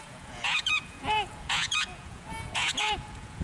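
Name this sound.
goose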